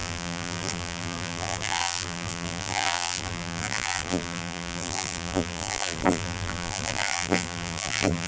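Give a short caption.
Chef's knife scoring halved eggplant on a wooden cutting board: a series of short cutting strokes at irregular intervals.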